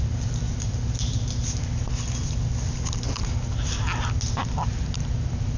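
A dog and a puppy play-wrestling: scattered light clicks and scuffles, with a few short squeaky cries about three and a half to four and a half seconds in, over a steady low hum.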